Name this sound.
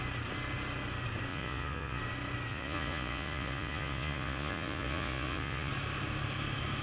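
ATV engine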